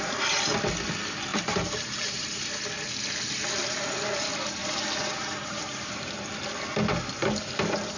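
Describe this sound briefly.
Kitchen tap running steadily into a stainless steel sink while carburetor parts are rinsed under it. A few sharp knocks come from the metal parts and the parts basket as they are handled in the sink.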